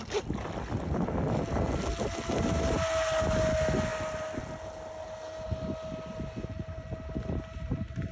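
Pro Boat Sonic Wake 36 RC boat's electric motor whining at speed as it runs out across the water. The steady whine starts about a second in, rises slightly to its loudest a couple of seconds later, then holds, under heavy wind noise on the microphone.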